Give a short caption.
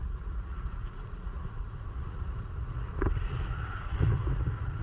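Speedboat engine running steadily, a low rumble under wind noise on the microphone.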